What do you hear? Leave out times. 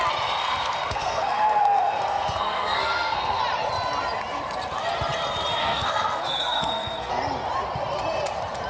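Volleyball rally: the ball is struck and bounces a few times, sharp single hits, while players and spectators call out and chatter.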